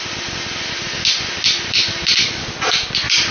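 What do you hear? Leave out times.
Ratchet crimping tool squeezing a wire ferrule closed.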